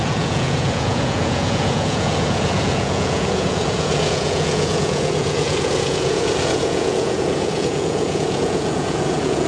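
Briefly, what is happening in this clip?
A freight train of covered grain hopper cars rolling past on steel rails.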